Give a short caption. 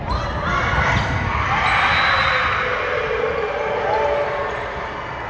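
Volleyball being played in a large, echoing gymnasium: ball contacts and footfalls on the hardwood, short referee whistle blasts, and the crowd and players shouting and cheering in two loud surges as points are won.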